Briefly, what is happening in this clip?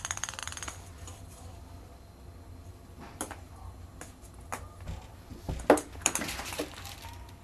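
A ping pong ball clicking and bouncing against a metal door kick plate and hard floor as a cat bats at it, with knocks of paws striking the metal plate.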